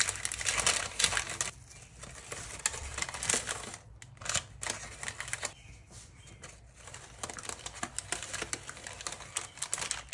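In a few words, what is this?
crinkling material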